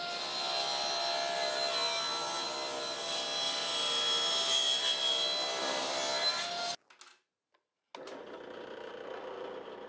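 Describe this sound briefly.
A table saw cutting a board.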